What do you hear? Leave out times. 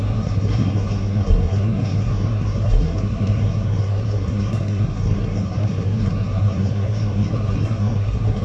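Steady low mechanical hum from a running machine.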